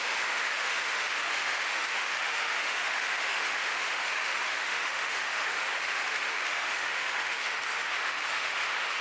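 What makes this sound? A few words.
applause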